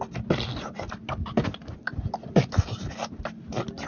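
A child beatboxing: quick, uneven mouth clicks and short hissing bursts, several a second.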